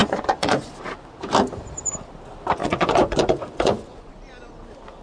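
Land Rover Series III bonnet, with its spare wheel mounted on top, being unlatched, lifted and propped open: a run of metal clicks and clanks from the catch, hinges and stay rod, ending in one louder knock about three and a half seconds in.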